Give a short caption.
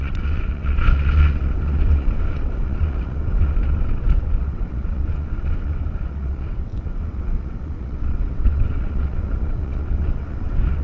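Storm wind buffeting the microphone in loud, gusting rumbles over the wash of heavy surf.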